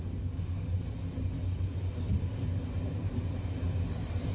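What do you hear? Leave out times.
Electric train starting to move, a low steady rumble that slowly builds as it gathers speed, with a few faint clicks along the way.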